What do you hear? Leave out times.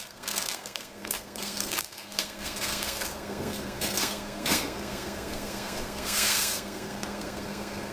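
Irregular knocks, scrapes and clicks of a knife cutting pork back ribs into portions, with rustling of the plastic wrap and clatter of pieces going into a metal pot, over a steady low hum.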